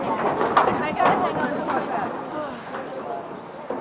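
Indistinct talking, loudest in the first two seconds and then fading off.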